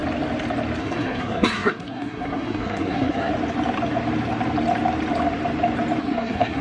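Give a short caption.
Water pouring from a plastic pitcher into a clear plastic tumbler in a steady stream.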